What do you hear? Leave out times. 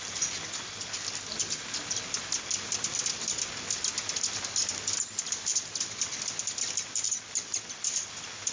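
Many hummingbirds squeaking and chittering in short high bursts while whirring around a nectar feeder, fighting over the feeding ports. A steady hiss of monsoon rain runs behind them.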